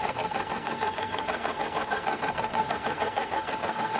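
Model traction engine running steadily on compressed air, with a rapid, even mechanical beat as it drives its crankshaft-driven water pump. The engine is running well.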